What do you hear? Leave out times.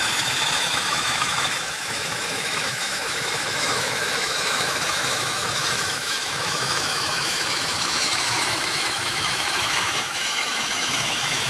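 Wood lathe running steadily, with the scraping hiss of a turning tool cutting the spinning blank.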